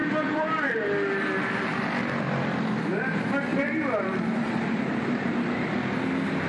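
Racing kart engines running on a dirt oval, their pitch climbing and dropping as the karts accelerate and lift off for the turns; one kart passes close about three seconds in.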